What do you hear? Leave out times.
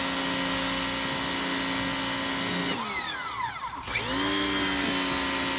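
Pressure washer running steadily with a high whine, spraying water onto rubber horse stall mats.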